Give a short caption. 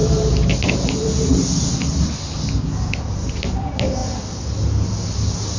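Cloth wiping chalk off a blackboard: a faint rubbing hiss with a few light clicks scattered through it.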